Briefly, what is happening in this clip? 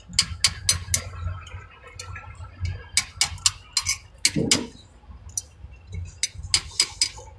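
Light metal-on-metal taps seating a new oil seal into a Mercedes-Benz Actros steering gear box, struck gently in quick bursts of three to five with pauses between, so that the seal goes in square rather than crooked.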